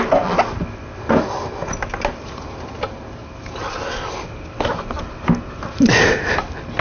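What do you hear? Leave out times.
Irregular metallic clicks, knocks and scrapes of parts being handled at a motorcycle's rear axle while the rear wheel is refitted.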